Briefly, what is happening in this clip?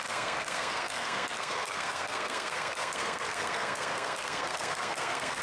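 Steady crowd clapping, mixed with quick sharp clicks of speedball rackets striking the tethered ball.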